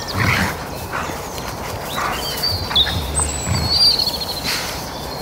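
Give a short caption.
Two big dogs play-fighting on grass, faint: scattered scuffles and brief dog vocal noises in bursts, with quiet stretches between.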